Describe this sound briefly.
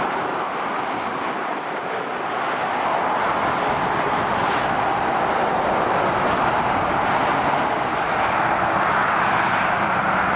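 Steady motorway traffic noise.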